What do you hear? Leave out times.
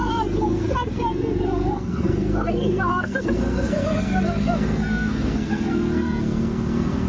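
Off-road side-by-side buggy's engine running as it drives across a grassy field, its pitch rising and falling with the throttle.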